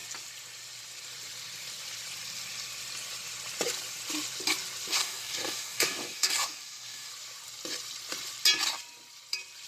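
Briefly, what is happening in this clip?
Chicken, onion and garlic sizzling in oil in a metal pot, with a steady frying hiss.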